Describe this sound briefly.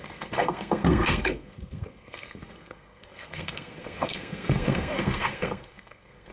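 Clunks and rustles of someone getting into a parked car's cabin and handling the phone.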